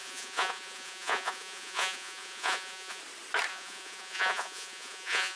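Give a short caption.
A tool chopping into wood over and over in sharp single strikes.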